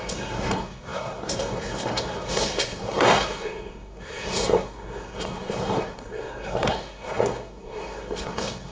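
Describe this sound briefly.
Karate kata performed on a mat: the gi snapping with each technique and bare feet slapping and shuffling.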